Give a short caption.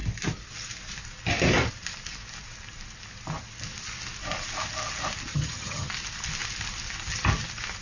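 Chopped onions sizzling as they fry in oil in a frying pan while being stirred, with a few sharp knocks of a cooking utensil against the pans.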